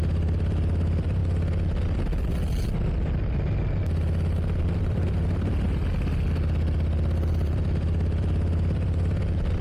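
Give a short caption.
2023 Harley-Davidson Low Rider S's Milwaukee-Eight 117 V-twin running steadily through Cobra RPT slip-on mufflers, a loud, low, even exhaust note.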